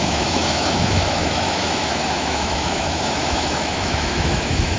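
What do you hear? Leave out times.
Small ocean waves breaking and washing up a sandy shore: a steady surf hiss over a fluctuating low rumble of wind on the microphone.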